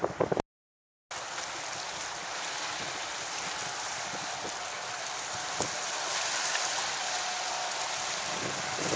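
Wind gusts buffet the microphone, then cut off to silence for about half a second. A steady rushing hiss of wind and water follows, and the gusts return near the end.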